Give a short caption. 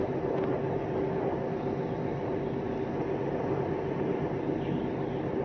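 Steady drone of a river ferry's engine with the rush of water, heard on board while under way.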